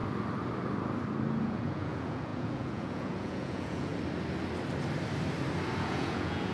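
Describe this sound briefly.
Steady background noise of road traffic, even throughout with no distinct events.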